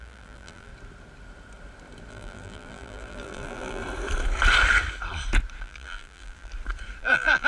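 Longboard wheels rolling fast on wet tarmac, a steady rumble and hiss mixed with wind on the microphone, with a louder rasp about four seconds in. Near the end a run of short, wavering high squeals begins.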